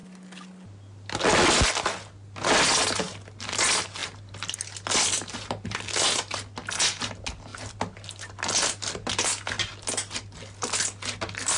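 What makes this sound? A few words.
slime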